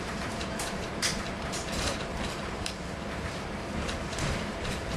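Class 108 diesel multiple unit under way, heard from the driving cab: a steady rumble of its diesel engines and wheels on the rails, with a few sharp clicks and rattles.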